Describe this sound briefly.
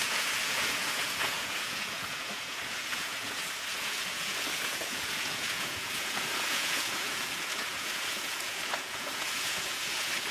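Asian elephants splashing and wading through a shallow pool.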